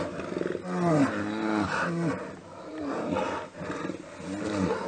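Two brown bears fighting, giving a string of short deep roars and growls, each rising and falling in pitch, about one a second, with a quieter stretch a little past the middle.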